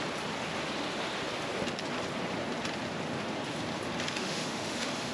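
Steady rush of wind over the microphone while travelling at speed, with no clear engine note.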